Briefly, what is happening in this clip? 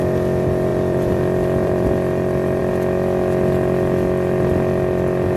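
A small boat engine running steadily under way.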